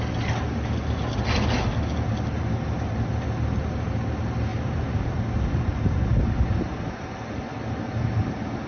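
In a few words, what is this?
garbage truck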